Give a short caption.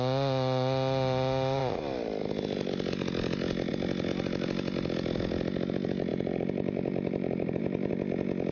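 Two-stroke chainsaw running at high revs while cutting through the fir trunk, its engine pitch rising and falling several times as it works the cut.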